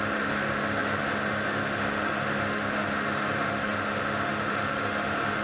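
DAVV SCU 100 electric high-pressure scuba compressor running steadily while filling a carbon fibre tank. A constant hum with a high whine on top and a regular low pulse about five times a second.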